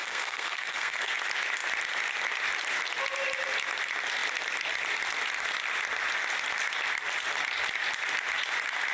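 Spectators clapping steadily in a sports hall, applause for the second, match-winning point of a kendo final.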